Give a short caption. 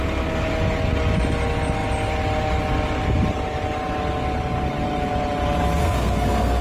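Fire engine siren winding down.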